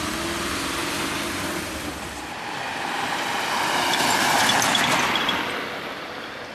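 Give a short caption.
Road traffic: the engines and tyres of passing cars and buses.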